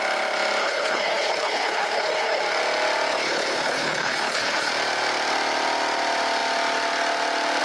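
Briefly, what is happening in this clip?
Handheld electric jigsaw running continuously as it saws through a sheet, its motor pitch shifting slightly as the load changes.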